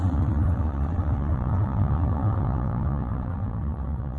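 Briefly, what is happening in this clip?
Steady low rumble.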